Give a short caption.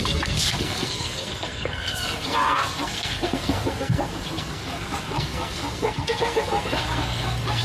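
Hands rubbing whole cuttlefish in salted water in a metal basin, with small irregular splashes and sloshes.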